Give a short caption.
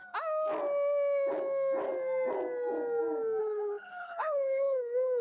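Dog howling.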